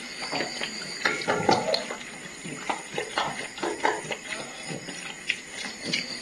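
Two pigs eating liquid feed from a metal bowl: faint, irregular slurps and chewing clicks, several a second.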